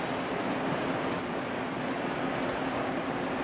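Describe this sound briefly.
Large floor fan running close by: a steady, loud rush of air with a faint low hum.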